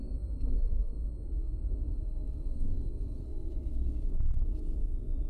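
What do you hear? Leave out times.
Steady low rumble of tyre and engine noise heard inside a car cruising on a highway, with a faint thin high whine that slowly drifts lower in pitch.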